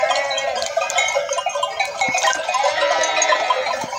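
A flock of sheep and goat kids bleating, many overlapping calls, with a light tinkle of bells. The kids are newly weaned and calling as they try to settle into the flock.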